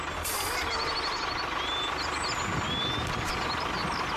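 Truck engine running steadily, with a burst of hiss like an air brake about half a second in. It cuts off abruptly near the end.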